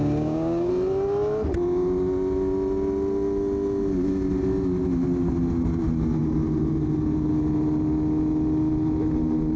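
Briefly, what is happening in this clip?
BMW M1000RR's inline-four engine pulling hard at high revs under full throttle.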